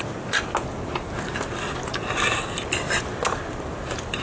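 Metal forks clicking and scraping against a metal serving tray as baked fish is picked apart: a scatter of sharp clicks over soft rustling.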